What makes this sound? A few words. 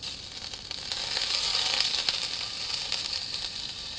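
frying pan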